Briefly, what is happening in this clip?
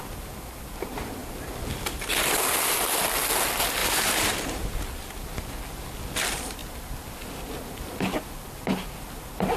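Plastic bag crinkling as sawdust is shaken from it over maggots in a plastic bait box.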